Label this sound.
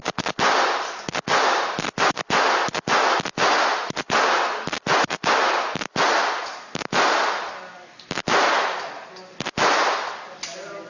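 pistol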